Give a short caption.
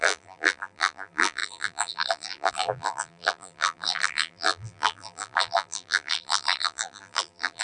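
Close-miked chewing of a mouthful of food: rapid wet, sticky mouth clicks and smacks.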